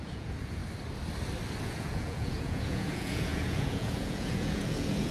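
Wind buffeting the phone's microphone: a steady, rough, deep rushing noise.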